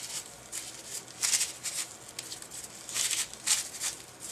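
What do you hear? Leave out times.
Crumpled text-paper flower crinkling softly as an ink pad is dabbed and pressed into its petals, a few short rustles at uneven intervals.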